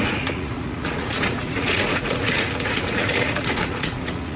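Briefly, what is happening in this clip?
Dry long-grain rice being scooped out of its plastic bag.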